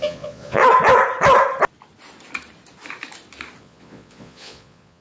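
A dog barking: a quick run of loud barks about half a second in that cuts off suddenly, followed by a few faint short sounds.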